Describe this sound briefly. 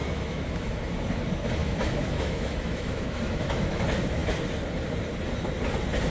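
TER regional passenger train rolling slowly along the station tracks: a steady low rumble.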